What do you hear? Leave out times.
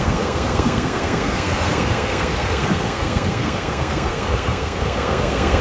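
Ocean waves surging steadily, with a breezy wind blowing across the microphone.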